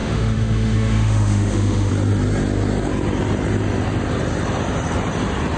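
Road traffic: a motor vehicle's engine running with a steady low hum over the noise of the road, a little louder from about half a second in.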